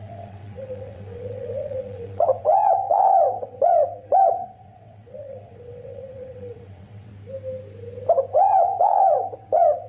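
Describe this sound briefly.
Spotted dove cooing: soft low coos.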